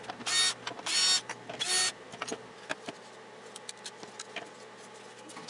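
A cut plywood workpiece being handled and lifted off a CNC router's wasteboard: three short rustling scrapes in the first two seconds, then scattered faint clicks and knocks, over a low steady hum.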